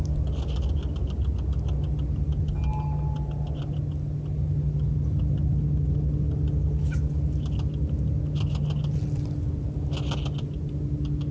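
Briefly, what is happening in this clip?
A young European hedgehog snuffling and foraging close to the microphone: bouts of fine, rapid ticking and crackling that come and go, over a steady low hum.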